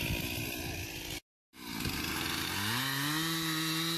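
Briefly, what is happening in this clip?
Two-stroke gas chainsaw cutting into a tree trunk at full throttle.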